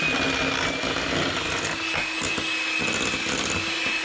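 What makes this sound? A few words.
hand mixer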